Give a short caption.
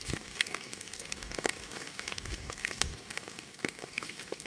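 Steady rain, a dense patter of separate drops landing close by over a constant hiss.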